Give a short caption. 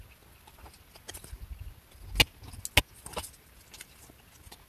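Mostly quiet.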